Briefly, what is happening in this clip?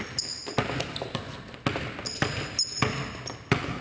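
Basketball bouncing and being caught on a hardwood gym floor, each bounce ringing in the big hall.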